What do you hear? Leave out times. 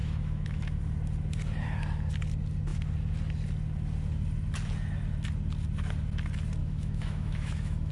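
A vehicle engine idling steadily, with scattered scrapes and gritty crackles as handfuls of sand are thrown down onto the snow around a truck tire for traction.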